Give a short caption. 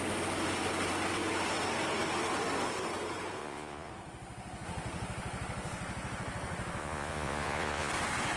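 Heavy diesel truck engine, a Hino, running with a steady hum.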